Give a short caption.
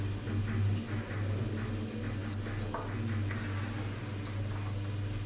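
A steady low hum with scattered faint clicks and rustles.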